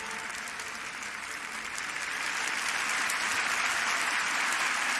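Audience applauding, building louder about two to three seconds in and then holding steady.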